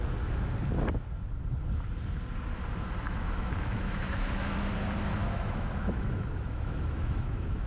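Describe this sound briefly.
Wind buffeting a hood-mounted camera's microphone on a moving Jeep, over steady engine and tyre noise.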